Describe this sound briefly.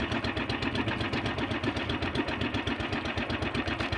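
Engine of a motorised outrigger boat (bangka) running steadily underway with a fast, even pulse.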